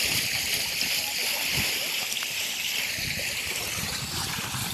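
Water running and splashing steadily in a garden fountain's tiled channel and pool, as a constant hiss-like rush, with an uneven low rumble underneath.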